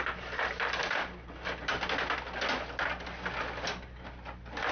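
Irregular plastic clicks and clacks from a Stiga table hockey game in play: rod-controlled plastic players, the puck and the boards knocking against each other, several knocks a second.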